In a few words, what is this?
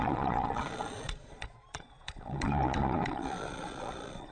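water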